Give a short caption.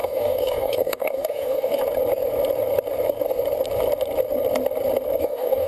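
Steady wind and rolling noise on a camera carried along on a cyclocross bike in motion, with several sharp knocks and rattles from bumps in the course.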